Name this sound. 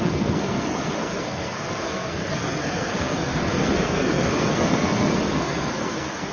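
ocean waves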